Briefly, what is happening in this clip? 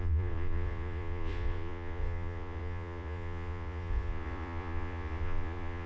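Semi-trailer truck's diesel engine idling steadily.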